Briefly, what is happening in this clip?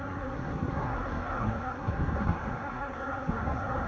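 Quadcopter drone's motors and propellers whining steadily at close range, several pitches wavering up and down together as the rotor speeds shift while it flies, over a low rumble of wind on the microphone.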